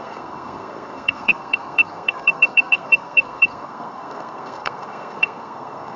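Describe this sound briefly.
Handheld metal-detecting pinpointer beeping as it is probed in a freshly dug hole.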